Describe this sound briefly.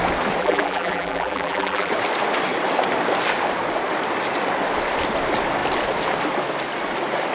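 Shallow stream running fast over rocks, a steady rush of water, with the splashes of hikers' feet as they wade through it.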